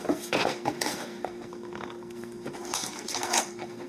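Shrink-wrapped cardboard trading-card hanger box being handled, its plastic wrap crinkling with scattered clicks, busier in the second half with a sharp click about three seconds in, over a faint steady hum.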